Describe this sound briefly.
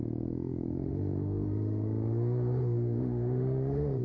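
Kawasaki KLX110 pit bike's small single-cylinder four-stroke engine being ridden hard, revving up and dropping back again and again as the throttle is worked and it shifts.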